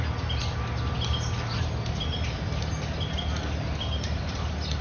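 Diesel-electric locomotives running with a steady low rumble as they move slowly at low throttle during switching. Birds chirp over it, with short high chirps repeating about every half second.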